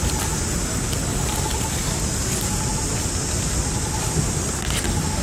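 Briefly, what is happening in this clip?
Outdoor ambience: a steady high-pitched insect drone over a low rumble.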